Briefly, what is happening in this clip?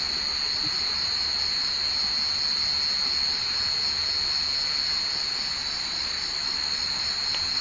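Nighttime chorus of crickets and other insects: a steady, high-pitched trilling that goes on without a break.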